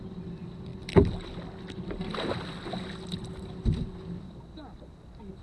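Sharp knock on a bass boat, the loudest sound, about half a second in, then a short rush of water splashing and a second knock about three and a half seconds in, over a steady low motor hum that fades out.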